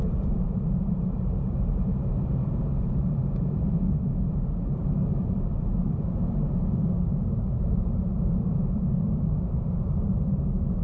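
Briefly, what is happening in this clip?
Car driving at a steady speed, heard from inside the cabin: a steady low rumble of tyres on asphalt and engine hum.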